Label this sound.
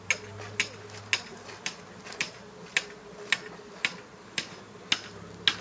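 clicking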